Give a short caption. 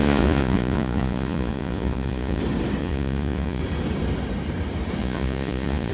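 Canadian National freight train's covered hopper cars rolling past, their wheels running steadily on the rails.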